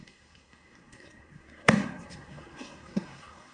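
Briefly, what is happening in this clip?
Unpacking a cardboard printer box: plastic wrap crinkling, packing tape being cut and torn, and scattered small clicks.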